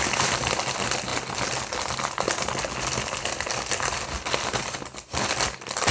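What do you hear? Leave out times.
Clear plastic packaging crinkling as it is handled: a plastic bag and a clear plastic tray of diamond-painting drills.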